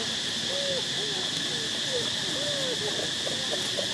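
Steady high drone of insects, with many short rising-and-falling tonal calls sounding in quick succession underneath.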